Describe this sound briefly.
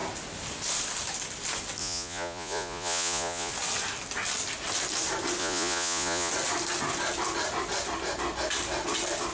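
Clear plastic bag crinkling and rustling in irregular bursts as a Bengal kitten paws and bites at it inside a cardboard box.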